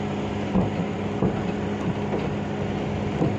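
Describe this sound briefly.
Toyota RAV4 Hybrid left running, a steady hum, with a few light clicks and knocks from hands fumbling at the bonnet.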